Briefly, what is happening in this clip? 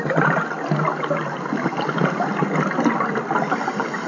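Scuba diver's regulator breathing underwater.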